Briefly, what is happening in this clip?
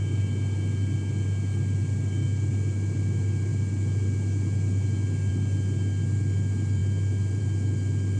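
Steady cabin drone of an airliner in flight: a loud, even low hum from the engines and propellers, with a few faint high whines held at one pitch.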